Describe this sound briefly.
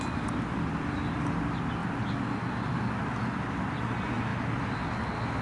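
Steady outdoor background noise, strongest in the low range, with a few faint high chirps.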